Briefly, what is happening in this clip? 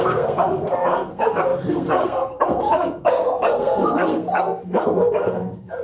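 Many dogs barking in shelter kennels: a loud, dense chorus of overlapping barks that carries on throughout, easing off briefly a couple of times.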